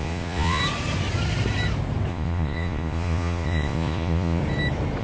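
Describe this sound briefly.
Brushless motors of a small FPV racing quad whining faintly, their pitch rising and falling with the throttle as it is flown.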